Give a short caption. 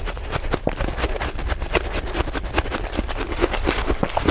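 Close-miked chewing of fluffy freezer frost: crisp crunches and crackles in quick, uneven succession, over a low steady hum.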